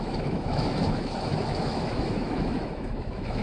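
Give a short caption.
Wind-driven rain beating on a car, heard from inside the cabin as a steady rushing noise.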